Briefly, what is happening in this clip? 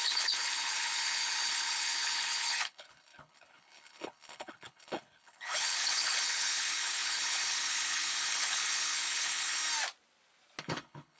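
Handheld electric drill with a twist bit running at steady speed as it reams out the holes in a thin slice of log.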